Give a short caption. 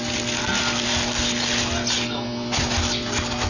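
Thin plastic bag crinkling and rustling as the vegetables inside it are handled, with a steady low hum underneath.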